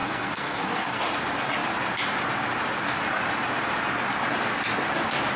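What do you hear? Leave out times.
Several light, sharp clicks and taps of kitchen utensils against a plate as food is being plated, spaced irregularly over a steady background hiss.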